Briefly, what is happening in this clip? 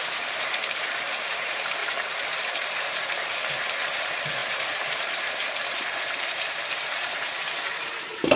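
Chicken drumsticks and onions sizzling in oil in a stainless steel pot.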